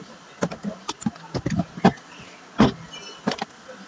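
Irregular clicks and knocks of a car's interior door trim panel being pried and handled with a screwdriver, with one louder knock a little before three seconds in.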